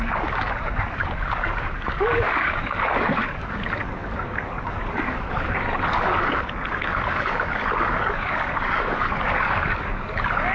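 Water splashing and sloshing unevenly, as when hands or a body work through shallow water.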